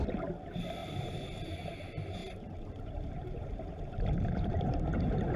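Underwater bubbling and gurgling from scuba regulators releasing exhaled air, heard through an underwater camera housing. The bubbling grows louder about four seconds in.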